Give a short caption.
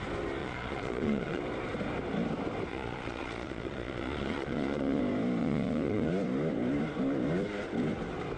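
Dirt bike engine under racing throttle, its pitch climbing and falling again and again as the rider accelerates, shifts and backs off on the trail.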